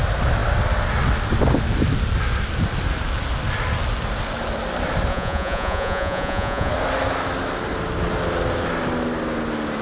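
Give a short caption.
Wind buffeting a cyclist's helmet-camera microphone while riding, a steady low rumble.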